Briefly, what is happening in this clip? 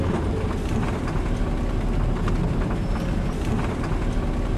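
Steady low engine rumble of a truck heard from inside its cab as it sits and creeps in slow traffic.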